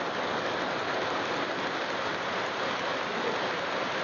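O gauge model freight cars rolling past on three-rail track, making a steady, even noise of many wheels running on metal rail.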